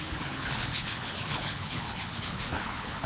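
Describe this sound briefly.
Metal spatula scraping across a flat crepe griddle as it is worked under the edge of the crepe, in two quick rasping spells.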